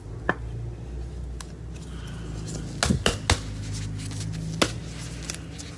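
A handful of sharp clicks and taps from trading cards and card holders being handled and set down: one about half a second in, three in quick succession past the middle, and one more a little later, over a low steady hum.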